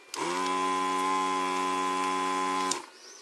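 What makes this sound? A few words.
desoldering gun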